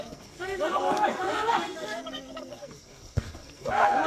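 Several voices shouting and calling out across a volleyball court during a rally, with one sharp smack of a hand hitting the volleyball about three and a half seconds in.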